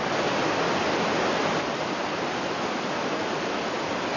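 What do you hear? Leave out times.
Mountain river rushing over boulders and shallows. The rush of water is steady within each stretch but jumps abruptly louder or quieter several times.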